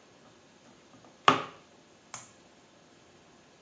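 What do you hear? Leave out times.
Small clicks and taps of metal parts being handled as a Wanderer ETA aluminium tilt adjuster is fitted onto a ToupTek off-axis guider.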